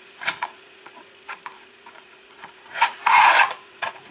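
Finned metal back cover of a power inverter sliding along the casing: a light tap about half a second in, then a loud metal-on-metal scrape lasting under a second, about three seconds in.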